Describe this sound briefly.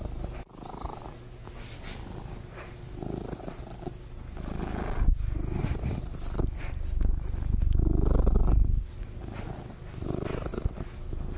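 Domestic cat purring close up.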